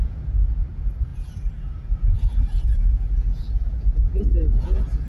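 Low, steady rumble of a car driving, heard from inside the cabin: road and engine noise. A faint voice comes in about four seconds in.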